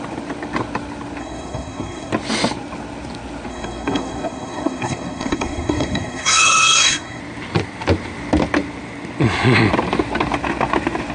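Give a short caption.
Young goats bleating.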